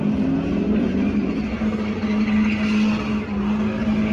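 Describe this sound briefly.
Turbocharged Honda K24 four-cylinder in a 1997 Chevy 1500 pickup held at high revs during a burnout, with the noise of spinning, smoking tyres. The revs drop and climb back up again several times.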